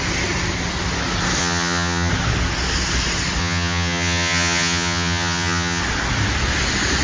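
Steady outdoor street noise: a rushing hiss and low rumble of traffic, swelling and fading slightly as vehicles pass.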